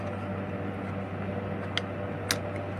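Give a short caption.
Steady low hum and whir of a ceiling fan running, with a few sharp clicks of hard plastic tripod and phone-holder parts being snapped and turned by hand.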